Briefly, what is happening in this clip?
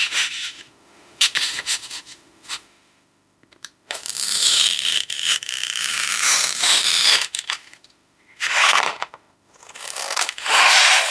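Cover material being handled, rubbed and smoothed onto hardcover book boards while the case is covered.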